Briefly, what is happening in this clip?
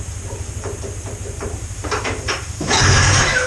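Two hard pulls on a snowmobile's recoil starter rope, cranking the cold engine without it catching.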